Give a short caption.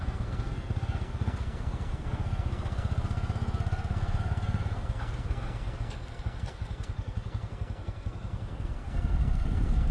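Steady running noise of a moving road vehicle.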